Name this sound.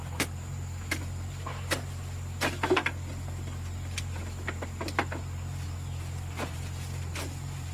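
knocks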